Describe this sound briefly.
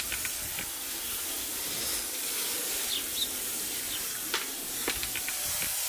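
Outdoor shower spraying steadily, water hissing and splashing onto a person and a kiteboard, with a few sharp clicks and splats.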